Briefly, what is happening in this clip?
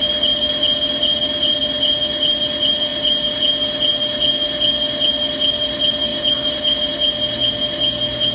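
Carbide insert turning a ductile iron roll on a Hankook CNC lathe: a steady high-pitched squeal from the cut with a rapid pulsing waver, over the lathe's lower running hum.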